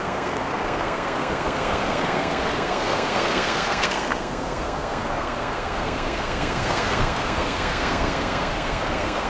Orzechowo, at the beach - waves over rocks
medium size waves washing over medium size rocks
Poland, 15 August 2015